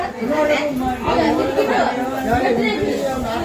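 Several people talking at once, voices overlapping in continuous chatter.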